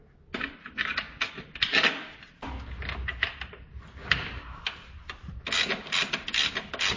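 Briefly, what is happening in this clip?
Metal hand tools working on the engine-mount bolts of a Ford Mondeo ST220: a run of clicks and scraping knocks.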